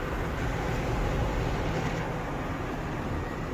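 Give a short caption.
Water spray from an automatic tunnel car wash pouring over a car's windshield and body, a steady rushing hiss heard from inside the car.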